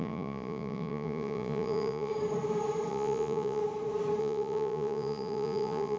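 MF77 Paris Métro train running, heard from inside the car: a steady rumble with a steady whine in several pitches that grows louder about one and a half seconds in.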